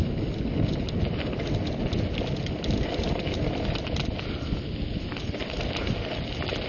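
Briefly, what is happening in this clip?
Mountain bike rolling along a dirt track: a steady low rumble of tyres on packed earth and gravel, with scattered clicks and rattles from the bike, heard through a camera mounted on the moving bike.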